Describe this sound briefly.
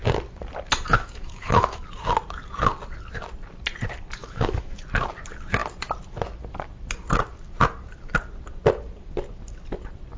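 Close-miked eating: steady chewing and crunching with wet mouth clicks.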